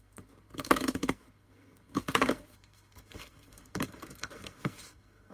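Packing tape on a cardboard box being slit with a knife and handled: about six short scratchy rustles, roughly a second apart.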